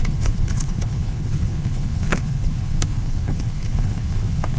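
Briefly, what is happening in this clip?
North American porcupine feeding on hawthorn berries: irregular small crunches and clicks, over a steady low rumble.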